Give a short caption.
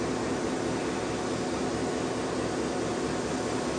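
Passenger train cars from VIA/CN alongside, giving a steady mechanical hum and whir with one low steady tone underneath.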